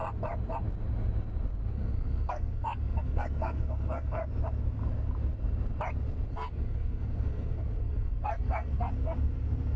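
A small black flat-faced dog barking in quick runs of short, sharp barks, with pauses between the runs. Under it, inside the truck cab, is a steady low rumble from the truck.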